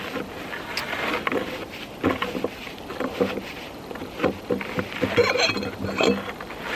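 Fuel pump being unscrewed by gloved hands from a liquid-fuel stove bottle whose pressure has just been bled off: scattered clicks and knocks of plastic and metal with glove rubbing, the sharpest click about five and a half seconds in.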